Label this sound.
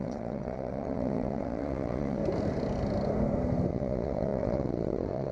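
motorcycle exhaust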